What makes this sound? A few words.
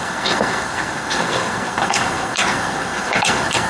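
computer clicks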